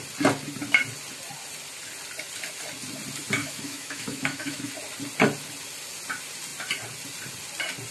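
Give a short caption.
Chopped onion sizzling in melted butter in a metal kadhai, with a flat metal spatula scraping and knocking against the pan as it stirs.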